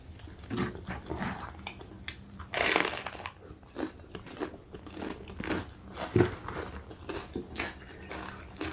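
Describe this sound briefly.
Close-miked mouth sounds of a person eating rice and rendang chicken by hand: steady chewing and smacking, with a few louder bites and crunches.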